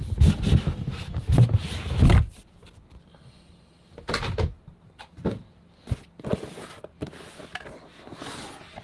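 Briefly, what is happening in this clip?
Cardboard graphics-card retail box being handled.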